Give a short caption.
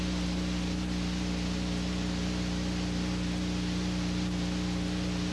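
Steady hiss with a constant low electrical hum and nothing else: the noise floor of an old black-and-white film transfer with no sound on it.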